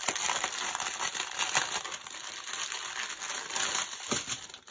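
Clear plastic packaging crinkling and rustling continuously as a strip of small sealed bags of diamond-painting drills is handled and unwrapped. The crinkling stops near the end.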